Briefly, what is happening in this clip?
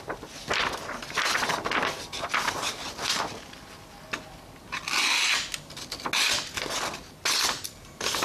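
A Shun Classic 8-inch chef's knife slicing through a hand-held sheet of paper: a run of short hissing cuts and paper rustles.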